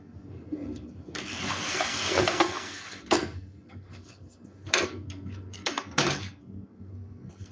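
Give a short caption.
Hard plastic clicks and knocks from an HP laser printer's cover and paper tray and a toner cartridge being handled.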